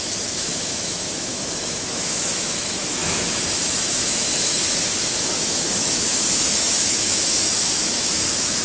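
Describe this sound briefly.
Steady loud hiss and roar of steam venting, with no break or change in character.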